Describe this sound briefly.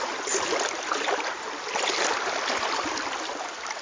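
River current flowing and rippling steadily.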